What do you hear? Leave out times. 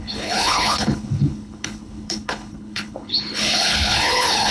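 Tiny whoop micro quadcopter: a string of sharp clicks and a brief rising whine from its brushless motors as it flips itself upright in turtle mode.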